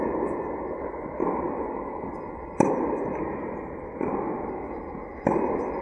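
Tennis racket strings striking a tennis ball on two-handed backhands, sharp pops that ring on in the reverberant indoor tennis hall. Three louder hits come about every three seconds, with a fainter knock between each pair.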